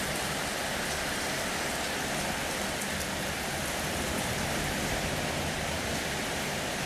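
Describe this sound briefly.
Steady rain falling on tiled roofs.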